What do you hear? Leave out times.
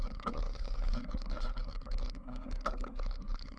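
Mountain bike riding over a dirt woodland trail, heard from a camera on the moving bike: a continuous low rumble of tyres and rattling, broken by frequent sharp knocks from bumps.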